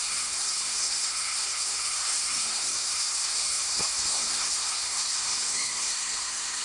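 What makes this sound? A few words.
toy motor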